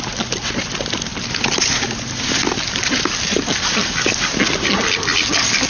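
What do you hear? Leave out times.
Ducks quacking.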